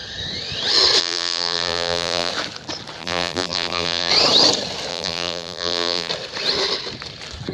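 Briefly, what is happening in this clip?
Hosim 2845 1/16-scale brushless RC car at full throttle.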